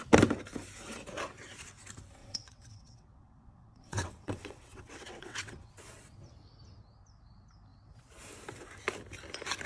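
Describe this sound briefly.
Cardboard box and its cardboard inserts being opened and handled.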